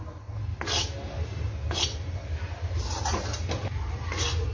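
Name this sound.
spoon and pan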